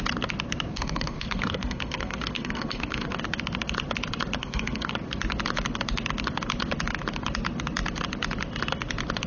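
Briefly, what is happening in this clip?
Continuous typing on a KBDfans D65 mechanical keyboard with a brass plate, Krytox-lubed Banana Split linear switches, GMK Red Samurai keycaps and foam in the case: a steady, dense stream of keystrokes with a few louder strokes scattered through.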